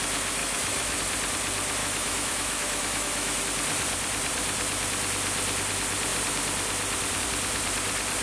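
Sustained fire from a belt-fed machine gun right beside the camera, so loud that the recording distorts into a steady, unbroken wall of noise.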